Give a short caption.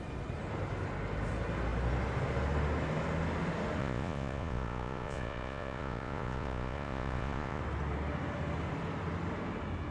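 Road traffic passing.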